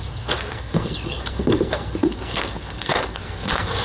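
Footsteps on gravel, a person walking at an even pace with a crunch about every third of a second, two of them louder about halfway through.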